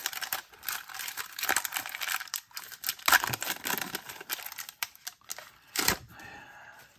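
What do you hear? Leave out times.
Foil wrapper of a 1991 Upper Deck football card pack being torn open and crinkled, with sharp crackles throughout.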